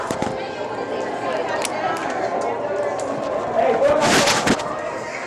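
Background crowd chatter, with knocks and rustling from a phone camera rubbing against clothing. A loud scraping rustle about four seconds in.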